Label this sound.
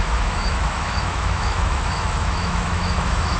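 cricket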